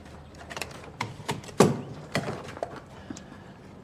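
Irregular footsteps and light knocks and clatter from a rolling suitcase being handled, the loudest knock a little under two seconds in.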